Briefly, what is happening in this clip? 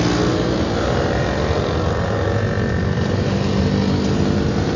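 Motorcycles riding past one after another at low speed, their engines running and shifting in pitch as each goes by.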